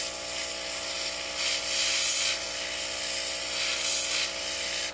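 OPAWZ airbrush kit running: the small compressor hums steadily while the airbrush sprays temporary ink with a hiss that swells about two seconds in and again around four seconds. The hum and hiss cut off near the end.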